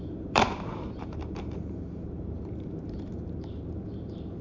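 A sharp clink of kitchenware about half a second in as a small metal mesh strainer is set over a measuring cup. A few lighter clicks and taps follow as cooked cherries are poured from a saucepan into the strainer.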